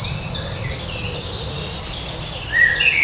Mont-Saint-Guibert, Belgique - A quiet sunday morning on the pond
Morning recording of a pond without name near the Beclines street. It's a peaceful place, because it's almost abandoned. Some years ago, a Corbais real estate developer had the idea to build a lake city. It was rejected and since, it's an abandoned place. It's quite wild, there's trees fallen in the pond. Listen to all the friends the birds, I listed (at least), with french name and english name :
Rouge-gorge - Common robin
Merle noir - Common blackbird
Poule d'eau - Common moorhen
Pouillot véloce - Common chiffchaff
Tourterelle turque - Eurasian Collared Dove
Pigeon ramier - Common Wood Pigeon
Choucas des tours - Western Jackdaw
Troglodyte mignon - Eurasian Wren
Mésange bleue - Eurasian Blue Tit
Mésange charbonnière - Great Tit
Corneille noire - Carrion Crow
Pie bavarde - Eurasian Magpie
(shortly 45:23) Canard colvert - Mallard
Très loin - vache, coq. Plus près : chien, homo sapiens, trains, avions pénibles.
Far - cow, rooster. Closer : dog, homo sapiens, trains, painful planes.